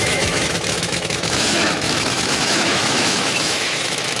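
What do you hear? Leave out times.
Drag-racing funny car engine running very loud and rough, with sharp repeated blips as the throttle is worked.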